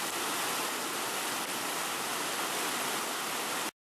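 Whitewater river rapids rushing: a loud, steady rush of churning water that starts abruptly and cuts off suddenly near the end.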